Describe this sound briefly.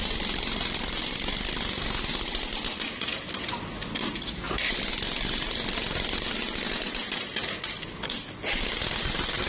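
Corded electric demolition hammer (jackhammer) breaking into a concrete and earth floor, a rapid steady hammering that stops briefly a few times.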